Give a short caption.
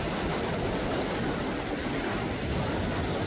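Sea waves washing in, with wind rumbling on the microphone.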